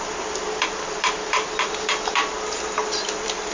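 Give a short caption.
An egg frying in oil in a non-stick pan.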